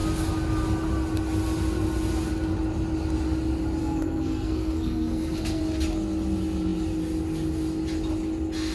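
Cabin sound of a Heuliez GX337 Linium electric bus in motion: steady low road rumble and a constant hum, with the electric drive's whine gliding slowly down in pitch. A short hiss near the end.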